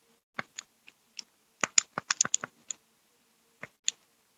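Computer keyboard keys clicking, scattered at first, then a quick run of keystrokes about two seconds in and two more near the end, over a faint steady hum.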